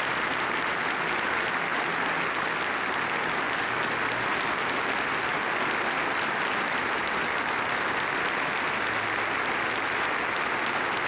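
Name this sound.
applause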